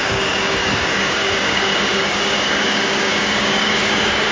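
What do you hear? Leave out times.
Ford Fiesta ST's turbocharged 1.6-litre four-cylinder, on its stock tune, making a full-throttle pull on a chassis dyno over a steady loud hum.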